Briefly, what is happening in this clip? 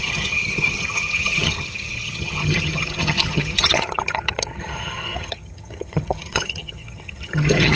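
A stream of water pouring from a boat's through-hull outlet and splashing onto the water surface, close to the microphone, with a steady high whine throughout.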